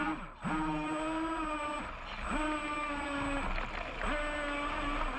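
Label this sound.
RC boat motor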